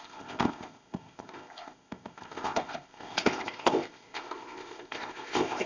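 Scissors cutting through packing tape on a cardboard gift box, then tape tearing and paper crinkling as the box is pulled open: irregular sharp clicks and scratchy rustles.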